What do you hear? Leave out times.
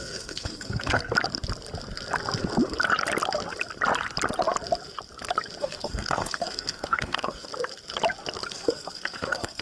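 Water sloshing and bubbling against an underwater camera just below the surface, with irregular splashes and crackling bubbles over a steady thin high hiss.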